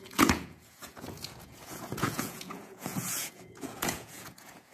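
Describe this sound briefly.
Cardboard shipping box being torn open by hand, its packing tape ripping and crinkling, in irregular bursts of tearing and scraping with a few quieter pauses.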